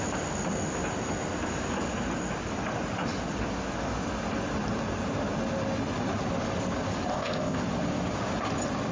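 Articulated electric tram running past on street track: a steady rumble of the running gear, with scattered sharp clicks and knocks as the wheels cross rail joints.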